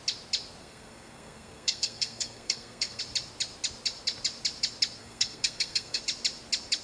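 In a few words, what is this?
bird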